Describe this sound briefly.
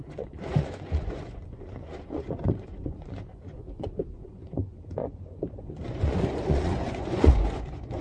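Protective plastic film being peeled, pulled and crinkled off a new car's interior trim, with scattered knocks and thumps from handling the car's fittings.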